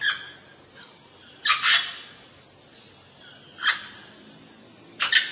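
Amazon parrot squawking: four short, rough calls spaced a second or two apart, the second and last of them doubled.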